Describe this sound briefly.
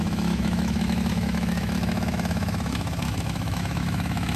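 Junior dragster's single-cylinder engine idling steadily.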